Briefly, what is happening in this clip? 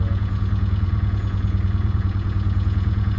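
A narrowboat's inboard engine running steadily as the boat cruises under power, a low, even beat with no change in speed.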